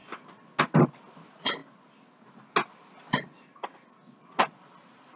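Scattered short knocks and taps, about ten at uneven spacing, from hands working at a large cardboard box to get it open; a double knock a little over half a second in is the loudest.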